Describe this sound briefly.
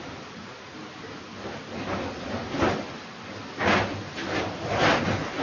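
Masking tape being peeled off a painted wall, strip after strip.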